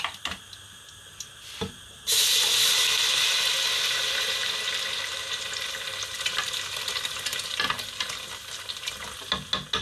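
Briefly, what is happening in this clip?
Blended pepper mix hitting warm oil in a pot.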